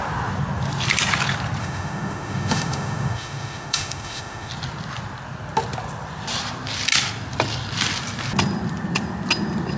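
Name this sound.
hatchet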